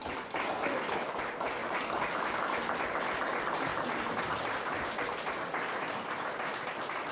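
A roomful of people applauding, steady clapping throughout.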